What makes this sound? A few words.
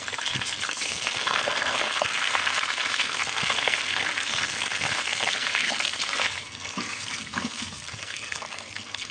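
frying eggs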